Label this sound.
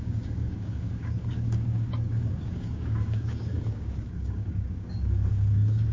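vehicle engine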